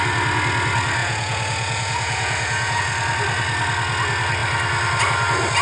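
Workshop machinery running with a steady, rapidly pulsing low drone; a steady high-pitched whine joins near the end.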